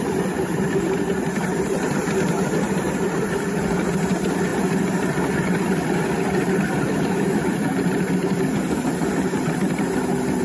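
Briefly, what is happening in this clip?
A 5-inch gauge model LNER B1 live-steam locomotive running steadily under way, its exhaust and running gear making a loud, continuous, even sound.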